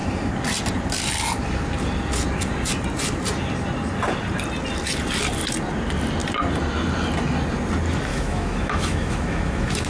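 Eels being filleted with a knife on a wooden cutting board: scattered taps, clicks and scrapes, with a short hiss about half a second in and two louder sharp clicks in the second half, over a steady low hum.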